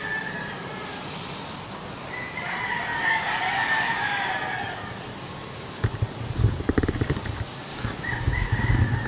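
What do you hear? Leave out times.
A rooster crowing, three long crows one after another.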